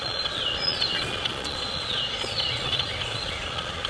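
Songbirds calling in spring woods, several short downward-sliding whistles over a steady background hiss. A faint low hum runs through the middle for a couple of seconds.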